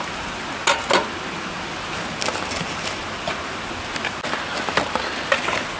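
Kitchen knife cutting through a lime on a wooden cutting board: a few sharp knocks of the blade on the board, the loudest two close together about a second in and fainter ones later, over a steady low hiss.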